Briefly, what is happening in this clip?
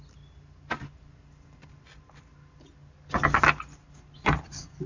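Tarot cards being handled and shuffled: scattered soft clicks and taps.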